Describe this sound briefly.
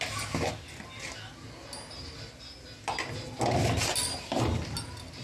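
Metal kitchen utensils clinking and knocking against a pan and containers in scattered short clatters.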